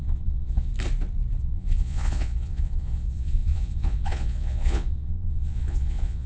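Plastic bubble wrap crinkling and tearing in short, irregular rustles as it is pulled off a boxed action figure, over a steady low hum.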